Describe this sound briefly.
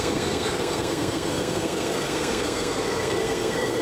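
Frecciabianca passenger train running through the station on the rails: a steady rolling rumble of the coaches' wheels.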